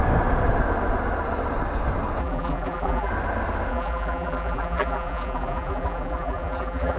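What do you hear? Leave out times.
Honda Africa Twin motorcycle's parallel-twin engine running while riding, with road and wind noise.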